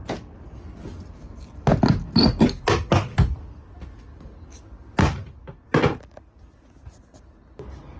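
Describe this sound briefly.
Handling noise of wiring and plastic fittings being worked behind a wooden boat dashboard panel: rapid knocks, taps and clicks in clusters with short pauses between.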